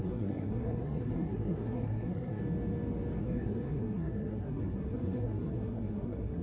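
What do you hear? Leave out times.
Jet airliner cabin noise heard over the wing: the engines run with a steady low rumble and a steady whine as the plane taxis onto the runway.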